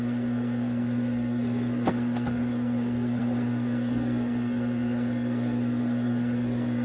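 Industrial sewing machine's motor left switched on, a steady electric hum, with a single light knock about one and a half seconds in.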